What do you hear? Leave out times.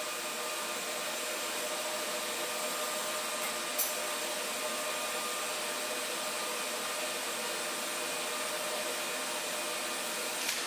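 Electric arc welding on a steel square-tube frame: a steady hissing crackle with a faint steady whine.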